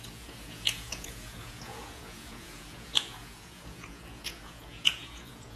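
Close-miked chewing as rice and chicken curry are eaten by hand, with a handful of short sharp clicks at uneven intervals.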